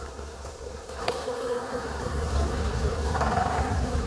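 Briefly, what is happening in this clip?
Honey bees buzzing in a crowd around a spray-bottle nozzle as they feed on sugar syrup: a steady hum.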